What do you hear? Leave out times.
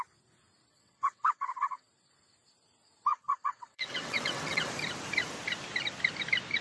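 Several different animal calls cut one after another: a dog's sounds first.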